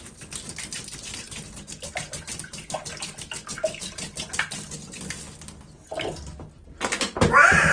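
Water running into a bathtub, an irregular patter of splashing clicks over a steady hiss. About six and a half seconds in, a loud squawking Donald Duck-style voice cuts in.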